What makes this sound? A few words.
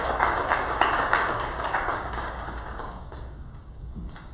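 applause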